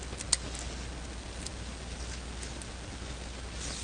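Dissecting scissors snipping through a perch's belly wall near the pelvic-fin bone: a few faint clicks, with one sharper click about half a second in, over a low steady hum.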